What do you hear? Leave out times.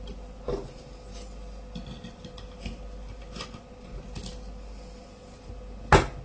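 Hand tools and small metal parts knocked and set down on a tabletop: a string of sharp, irregular clicks and clinks.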